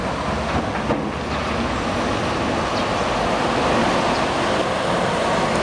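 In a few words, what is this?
construction site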